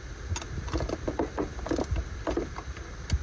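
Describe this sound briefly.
Scattered clicks and small metallic rattles of hands and a screwdriver working on an engine's distributor and ignition coil wiring.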